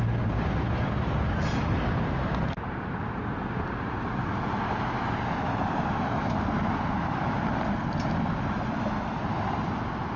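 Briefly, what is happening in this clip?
Diesel switcher locomotive approaching along the track, its engine running with a steady low hum.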